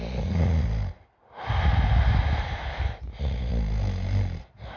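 A person snoring: four long snoring breaths in a row, each a second or more, with short breaks between them.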